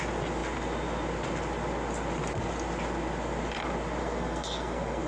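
Steady low hum and hiss of room noise, with a few faint short clicks and taps.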